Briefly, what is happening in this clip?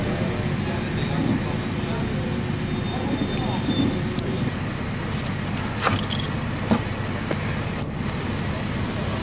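A vehicle engine running steadily in the street.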